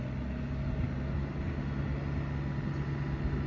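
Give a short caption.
Komatsu PC27MRX-2 mini excavator's three-cylinder Komatsu 3D82AE diesel engine running steadily while the boom and arm are worked hydraulically.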